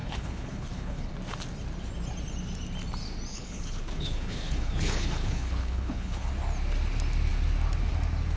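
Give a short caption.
Footsteps of a person walking through grass and dry dirt, with scattered sharp crunches over a steady low rumble.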